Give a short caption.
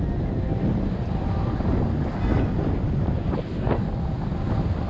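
Wind buffeting the microphone of a camera on a moving bicycle, a steady low rumble.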